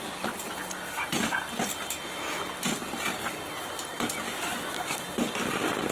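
A Basenji and a Pointer play-fighting: irregular short scuffles and knocks, with brief dog sounds among them.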